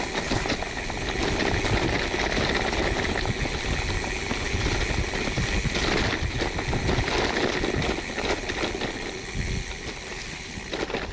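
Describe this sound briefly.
Gravel bike ridden over a rough forest track: tyre noise and the bike rattling, with many small knocks.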